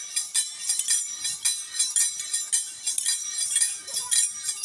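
Kamsale, the hand-held bronze cymbals of the Karnataka folk dance, clashed together in a quick, even rhythm. Each stroke makes a sharp metallic clink with a bright ring.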